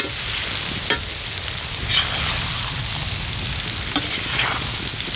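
Beef, potatoes and onion frying with a steady sizzle in a wide pan while a metal slotted spoon stirs them, with a few sharp clinks of the spoon against the pan.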